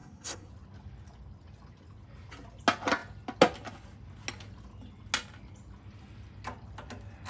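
A socket ratchet clicks a few more times as a carburetor mounting nut is backed off. Then come scattered sharp clinks and taps of metal tools and parts being handled, loudest around two and a half to three and a half seconds in.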